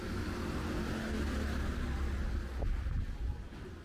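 A small van drives past close by. Its engine and tyres rise to a peak about three seconds in, then fade.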